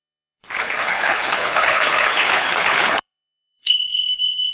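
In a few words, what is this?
applause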